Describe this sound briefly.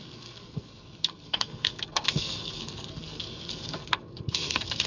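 Rain on a running car.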